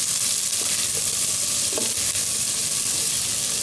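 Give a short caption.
Freshly added chopped onions sizzling in hot oil in a nonstick pan, stirred with a wooden spatula that scrapes the pan now and then. The sizzle stays steady throughout.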